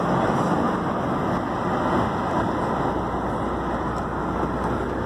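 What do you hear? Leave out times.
Wind and road noise rushing in through an open window of a moving car, a steady rush with a low engine hum beneath it.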